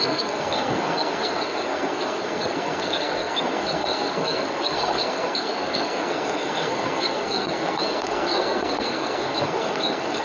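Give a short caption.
Small birds chirping in quick, high, repeated notes over a steady outdoor background hiss.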